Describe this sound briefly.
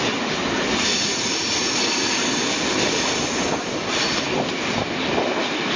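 Special train behind steam locomotive 01 202 and electric locomotive 1020 042-6 running, heard from an open coach window: steady rolling wheel-and-rail noise with wind.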